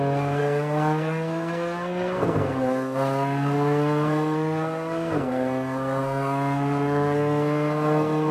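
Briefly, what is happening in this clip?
BMW M4 GT4 race car's twin-turbo inline-six heard from inside the cabin, pulling hard through the gears with three quick upshifts.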